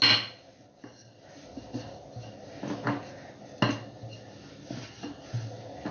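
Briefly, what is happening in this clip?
Wooden rolling pin rolling brioche dough on a granite countertop: a low rolling rumble with several sharp knocks of the pin against the stone.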